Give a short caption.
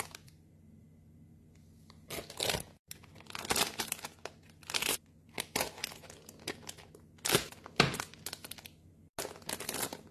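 A parcel's packaging being unwrapped by hand, crinkling and tearing.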